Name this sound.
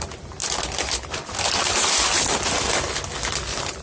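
plastic bag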